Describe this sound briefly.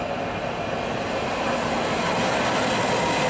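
Berlin S-Bahn electric train pulling into the platform.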